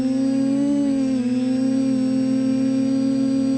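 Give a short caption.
Quadcopter's electric motors and propellers whining steadily, heard from a camera mounted on the craft.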